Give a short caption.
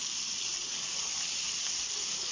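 Meat pieces on the bone frying in hot oil in a nonstick pan: a steady sizzle, with a few light scrapes and knocks now and then as a spoon and spatula turn the meat.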